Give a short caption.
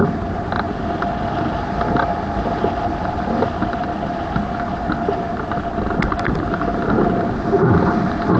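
Wind rushing over the microphone of a hang glider in flight.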